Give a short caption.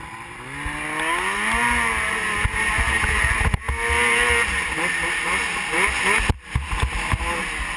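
Snowmobile's two-stroke engine running and revving up and down under changing throttle.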